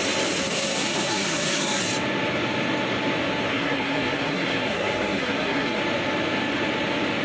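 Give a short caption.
Steady machine hum of a WAG-7 electric locomotive standing at the coupling.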